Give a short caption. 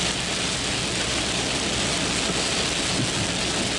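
Heavy rain hitting a moving car's roof and windscreen, heard from inside the cabin as a steady hiss, with road and tyre noise underneath.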